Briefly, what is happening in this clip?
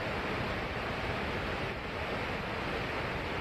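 Dynjandi waterfall pouring down close by: a loud, steady rushing of falling water.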